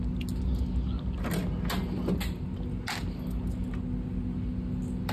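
A handful of separate sharp clicks and taps, the loudest a little after three seconds in, over a steady low hum.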